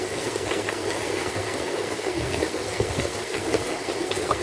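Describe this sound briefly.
A hand mixing and scooping rice and curry on a steel plate, faint small clicks and squishes, over a steady low background hum.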